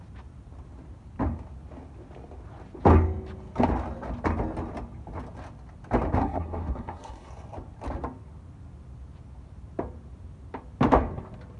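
A 50-gallon water heater being walked and tipped into the back of an SUV: an irregular series of metal thumps, knocks and scrapes against the vehicle, the loudest bang about two and a half seconds in and another near the end.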